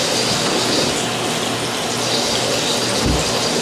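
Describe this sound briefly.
Water running steadily from a kitchen tap, with a few soft knocks.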